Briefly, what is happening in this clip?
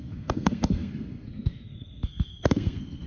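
Aerial fireworks display: shells bursting in quick, irregular succession, sharp bangs over a continuous low rumble.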